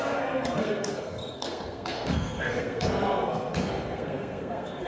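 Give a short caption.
Volleyball bouncing on a sports hall floor, with echoing impacts and players' voices.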